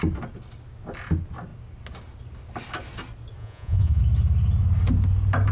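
Scattered metal clicks of a socket wrench and ratchet working a tow-hook bolt. About three and a half seconds in, a steady low hum comes in, and a few ratchet clicks sound over it near the end.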